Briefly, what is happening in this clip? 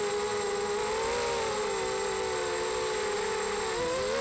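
ZMR250 racing quadcopter's four brushless motors and propellers whining, heard close from the onboard camera. The pitch holds mostly steady, with brief dips and swells a few times as the throttle changes, and a thin high steady tone sits above it.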